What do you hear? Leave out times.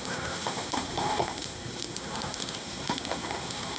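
Small campfire of freshly added dry branches crackling faintly.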